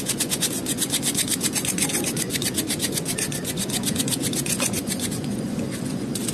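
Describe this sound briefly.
A wooden stick brush with a fibrous tip scrubbing a printed circuit board. The faint, continuous, fast scratchy rubbing of the fibres goes on without a break.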